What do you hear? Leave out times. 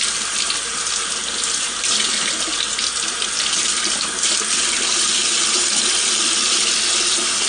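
Kitchen tap running steadily into a ceramic sink, water splashing over plastic vacuum-cleaner parts as they are rinsed by hand.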